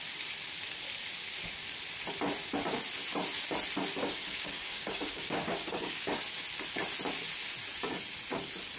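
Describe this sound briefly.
Chopped onions and green chillies sizzling in hot oil as they are sautéed in a metal kadai, with the scraping and clinking of a perforated metal ladle stirring them against the pan.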